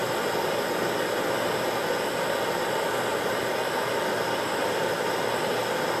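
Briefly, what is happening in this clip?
Handheld propane torch burning with a steady hiss as it heats a seized fitting on a rusty lantern's valve to break it loose.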